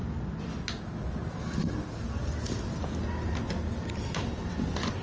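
Handling noises as a USB cable is plugged into an Arduino Uno board and moved about: a few sharp clicks, a louder dull knock about one and a half seconds in, and small ticks and rustles in between.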